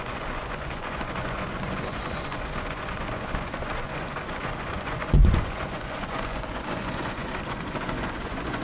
rain on car roof - Köln, rain on car roof
recorded may 30, 2008 - project: "hasenbrot - a private sound diary"